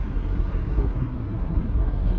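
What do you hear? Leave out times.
Road traffic passing on a city street.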